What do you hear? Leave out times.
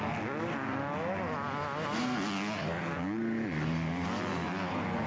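Several 250cc motocross bikes racing, their engines revving up and down over and under one another.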